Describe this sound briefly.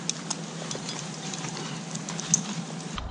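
Climbing a dead maple on rope and spikes: rubbing and scraping on bark.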